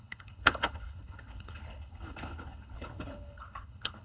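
Motorcycle ignition key on a plastic fob being fitted into the ignition switch and turned: a few sharp metallic clicks and rattles, the loudest a little under a second in and another near the end. The engine is not running.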